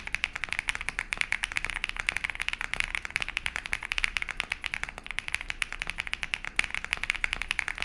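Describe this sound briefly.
Mr. Suit TKL mechanical keyboard typed on fast, with Holy Boba tactile switches lubed with Tribosys 3203, a polycarbonate plate, full foam and PBT keycaps giving a dense run of muted clacks.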